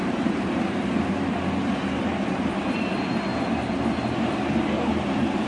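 Model trains running on a layout: a steady running noise of wheels on the track and motors, with no starts or stops.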